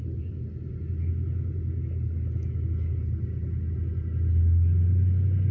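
A motor vehicle's engine and exhaust making a steady low rumble that grows louder about four seconds in.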